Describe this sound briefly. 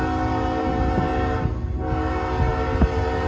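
Nathan Airchime K5HLB five-chime locomotive horn (raised-letter version) on an approaching diesel locomotive, sounding a chord in a series of blasts with four brief breaks. The fourth blast is shorter and the last is held. A low diesel rumble runs underneath.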